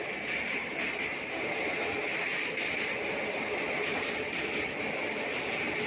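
Express passenger train running at speed, heard from an open coach door: a steady wheel-on-rail rumble with a faint steady whine and irregular clicks of the wheels over the track.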